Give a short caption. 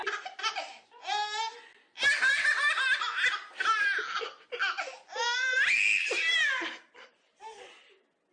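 A baby laughing in repeated belly laughs, together with a woman's laughter.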